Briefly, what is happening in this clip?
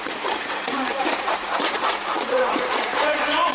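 Tennis rally on a clay court: repeated sharp pops of rackets striking the ball and the ball bouncing, at irregular intervals, with voices talking in the background and a steady low hum.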